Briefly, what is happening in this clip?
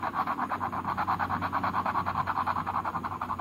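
Glass pen nib scratching on a paper swatch card.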